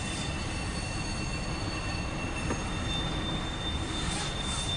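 Norfolk Southern intermodal freight train's container cars rolling past in a steady low rumble, with a faint high, steady wheel squeal coming in about three seconds in.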